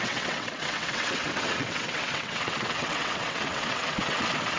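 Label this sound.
fireworks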